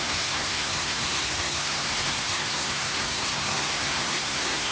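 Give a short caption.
Water from a fountain pouring in a thin sheet over concrete ledges and splashing into a shallow basin, a steady, unbroken rush of falling water.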